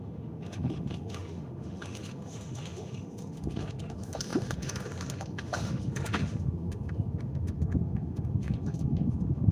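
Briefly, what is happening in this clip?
Hooked milkfish thrashing and splashing at the surface of a pond while it is played on a fishing pole, in several bursts over a low steady rumble.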